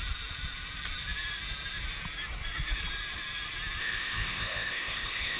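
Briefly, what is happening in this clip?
Alta Redshift MXR electric dirt bike riding along a dirt trail.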